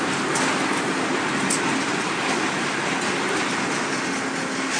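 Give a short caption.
Sawmill log-handling machinery running: a steady mechanical din with a low hum, clatter and a few sharp knocks.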